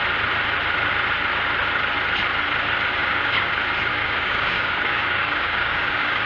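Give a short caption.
An engine running steadily at the circle sawmill. Over it come a few short, louder sounds of a cant hook working a big pine log on the carriage.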